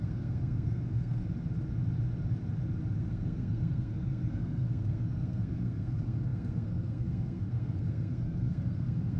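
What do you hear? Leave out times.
Steady low cabin rumble of a Boeing 777-200 airliner on approach: engine noise and air rushing past the fuselage, with a faint steady higher tone above it.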